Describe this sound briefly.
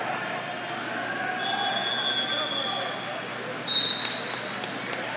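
Busy gymnasium with wrestling on several mats.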